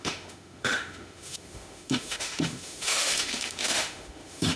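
Groceries being taken out and set down: a handful of sharp knocks, with plastic packaging crinkling for about a second, about three seconds in.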